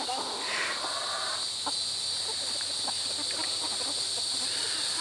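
A flock of hens clucking and calling while they feed, with one longer call about a second in and scattered short clucks after it.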